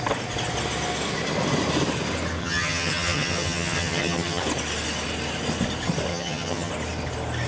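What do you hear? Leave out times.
Two radio-controlled monster trucks racing across a dirt track: their motors and drivetrains run under throttle and their tyres scrabble over the dirt, with small knocks over the steady noise.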